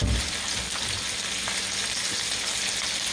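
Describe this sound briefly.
Olive oil frying in a nonstick pan.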